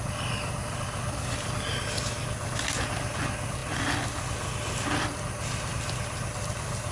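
Truck engine idling steadily, a low hum, with a sharp click about two and a half seconds in.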